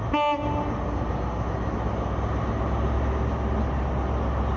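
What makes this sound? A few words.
diesel train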